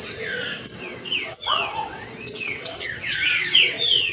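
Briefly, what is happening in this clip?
Caged green-winged saltators (trinca-ferro) singing and calling in a warm-up, stirred up by hearing each other: a dense, continuous stream of quick descending chirps and whistled notes.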